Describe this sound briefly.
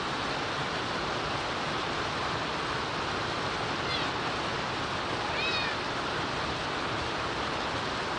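Steady monsoon rain hissing on the enclosure's windows and roof.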